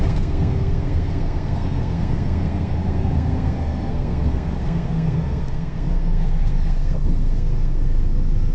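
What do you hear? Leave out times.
Scania K340 coach's diesel engine heard from inside the cabin while driving: a steady low drone over road noise.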